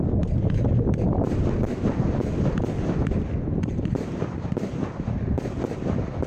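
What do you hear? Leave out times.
A 50-shot 30mm 1.3G firework cake (Epic Fireworks Special Effects) firing a rapid, continuous string of shots and bursts. Low wind rumble on the microphone runs underneath.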